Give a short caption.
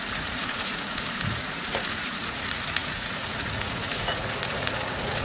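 Mangrove snapper fillets frying in hot oil in a skillet: a steady sizzle with scattered small crackles.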